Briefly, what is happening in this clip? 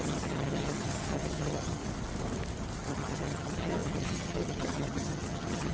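Wind blowing in a snowstorm, buffeting the microphone with a steady rushing noise and small gusts.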